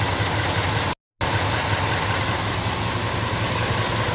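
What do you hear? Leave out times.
Class 04 diesel shunter's Gardner eight-cylinder diesel engine idling steadily as it warms up after a few months out of use.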